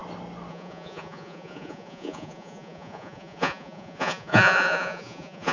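A man drinking from a can, faint sips and swallows, then a sharp knock about three and a half seconds in and a louder short breathy rush about a second later.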